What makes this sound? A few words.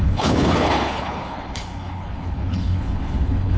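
pistol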